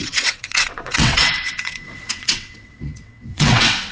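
Two loud air rifle shots about two and a half seconds apart, the first followed by a steady high metallic ring that lasts until the second shot. Light clicks of handling come before them.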